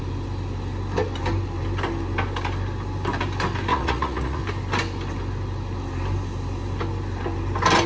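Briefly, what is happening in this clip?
JCB 3DX backhoe loader's diesel engine running steadily while the backhoe arm digs and swings, with scattered knocks and clanks from the working arm and bucket.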